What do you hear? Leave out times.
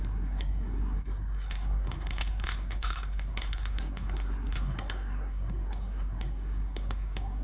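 Bamboo matcha whisk (chasen) whisking matcha and milk in a ceramic bowl.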